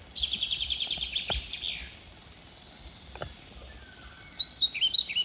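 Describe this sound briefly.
Songbirds singing.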